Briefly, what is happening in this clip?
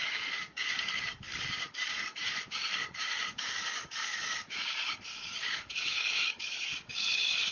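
Turning tool cutting into a spinning wooden blank on a lathe: a steady scraping squeal whose pitch drifts a little, broken by many brief drop-outs.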